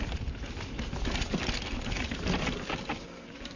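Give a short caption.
Mountain bike ridden over a rooty dirt track.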